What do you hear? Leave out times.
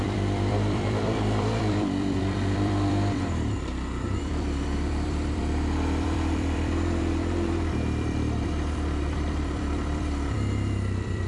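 Kawasaki KLX230R dirt bike's air-cooled single-cylinder four-stroke engine running under the rider's throttle, its pitch rising and falling.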